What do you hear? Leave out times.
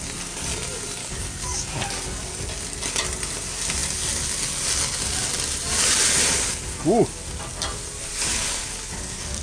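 Beef roast sizzling hard on a gas grill's infrared side burner, fat dripping into the burner and burning.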